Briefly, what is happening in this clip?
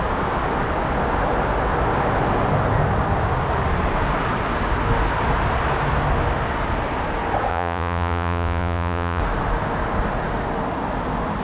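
Steady road traffic noise with a low rumble, heard from a moving bicycle.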